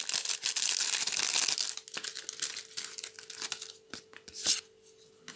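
Plastic wrapper of a trading-card promo pack being torn open and crinkled for about two seconds, then a few light clicks and rustles as the card is handled.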